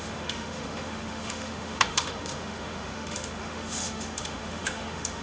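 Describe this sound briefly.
Close-miked eating sounds: quiet chewing, with many short clicks of chopsticks and cutlery against dishes scattered through, over a steady low hum.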